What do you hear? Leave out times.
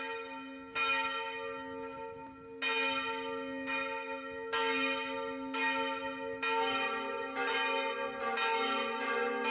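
Swinging steel church bells ringing up for a full peal. A single bell starts with slow, widely spaced strokes that come faster as it swings higher.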